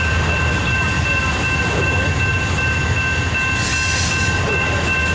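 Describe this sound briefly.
Double-stack intermodal freight cars rolling past.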